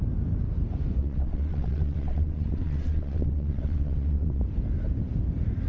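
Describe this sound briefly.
Wind buffeting the microphone: a steady low rumble, with a few faint clicks.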